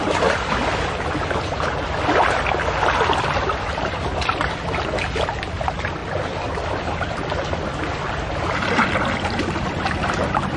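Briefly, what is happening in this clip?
Shallow seawater sloshing and splashing around legs and hands wading among shore rocks.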